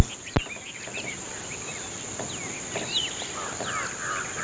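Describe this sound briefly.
Birds calling in open grassland.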